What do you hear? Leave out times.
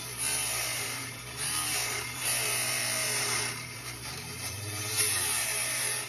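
Small electric cutting tool whining as its blade cuts plastic.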